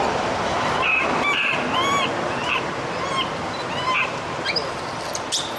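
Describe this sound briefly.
Baby long-tailed macaque crying.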